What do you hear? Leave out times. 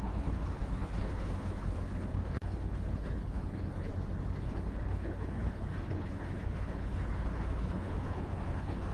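A steady low rumble of background noise.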